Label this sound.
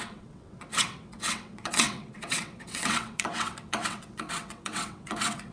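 metal scraper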